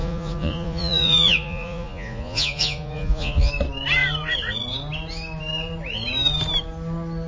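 Oriental magpie-robin (kacer) singing: loud whistled calls that fall in pitch, with sharp chirps in between. A low steady droning tone runs underneath.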